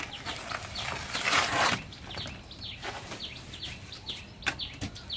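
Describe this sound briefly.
Plastering tools scraping on wet cement render: a straightedge rubbed across the wall and a trowel scooping mortar, in many short, rough strokes.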